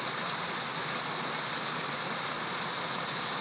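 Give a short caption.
A rocky bush creek running after heavy rain, its water rushing over rocks and a small cascade in a steady wash.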